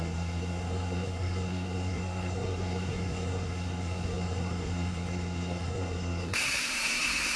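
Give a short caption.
Steady rush of airflow and engine noise from a Cessna 210 Centurion on short final and landing, heard from a camera mounted under the wing.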